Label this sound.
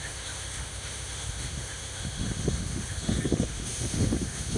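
spade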